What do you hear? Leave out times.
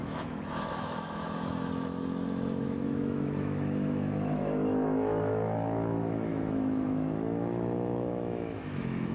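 Engine noise: a steady low drone.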